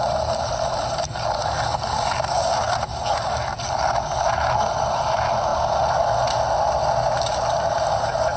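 Skateboard wheels rolling steadily over rough pavement, a continuous rolling rumble, with a few light clicks and knocks from the board.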